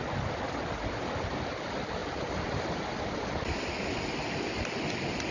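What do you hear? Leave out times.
Steady rushing of a flowing river, an even wash of water noise with no let-up.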